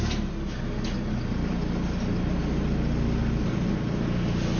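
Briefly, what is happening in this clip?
Ikarus 405 city bus under way, heard from inside the passenger cabin: its engine and drivetrain run with the engine note stepping up and down as the bus pulls away and slows. There are a few short stretches of hiss.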